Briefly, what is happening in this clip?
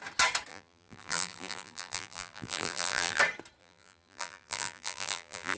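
Aluminium articulated multi-position ladder being folded and handled: irregular metallic clanks, clicks and rattles from its rails and hinge joints, coming in quick clusters.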